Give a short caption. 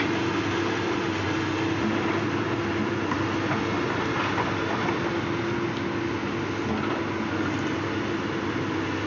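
Komatsu crawler excavator's diesel engine running steadily with a constant hum while it works its boom and bucket.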